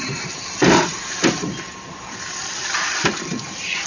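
Clear plastic wrap crinkling and rustling as it is pulled off a bare aluminium engine block, with three sharp knocks, the loudest about a second in.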